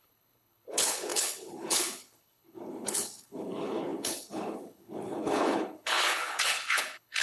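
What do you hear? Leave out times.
Small metal magnet balls clicking and rattling as they snap together and are pressed and slid into a slab of rows, in irregular bursts of clatter and rubbing with short pauses between them.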